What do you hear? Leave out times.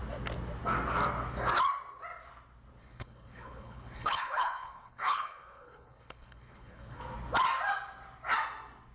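Pekingese growling and barking in short angry fits as it snaps at its own itching tail, several outbursts in a row.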